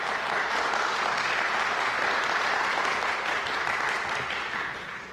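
Audience applauding, steady for several seconds and then dying away near the end.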